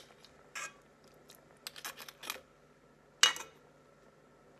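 Metal spoon clinking and knocking against a stainless steel pot while stirring crab pieces in curry: a handful of short sharp clinks, the loudest about three and a half seconds in.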